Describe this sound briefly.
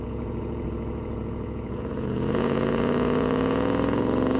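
Dodge Durango's engine through an aftermarket Magnaflow exhaust, pulling away and accelerating. The exhaust note climbs in pitch and falls back at each of several upshifts.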